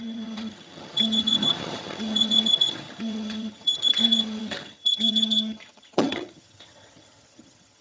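Smartphone alarm going off: six repeats, about once a second, each a group of four quick high beeps over a low buzz. A single knock follows, and the alarm stops.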